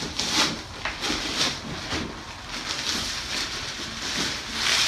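Fabric drawstring tote bag rustling as it is opened and slid down off a stack of plastic buckets, in a string of irregular swishes and scrapes that are loudest near the end.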